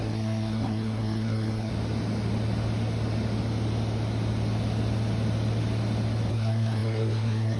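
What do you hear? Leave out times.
Cabin noise of a small high-wing propeller airplane in flight: the engine and propeller give a steady low drone over a constant rushing hiss.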